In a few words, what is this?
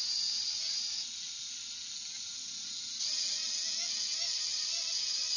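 toy robot motor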